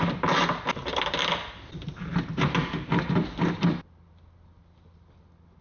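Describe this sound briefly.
A rapid, irregular run of plastic clicks and rattles from hands working at an Audi rear wiper motor, its wiring connectors and housing on the underside of the tailgate.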